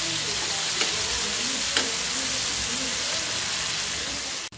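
Pomfret pieces coated in green masala sizzling as they shallow-fry in hot oil in a pan, a steady hiss with a couple of light clicks. The sizzle drops sharply in level near the end.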